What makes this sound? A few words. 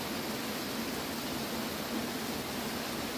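rain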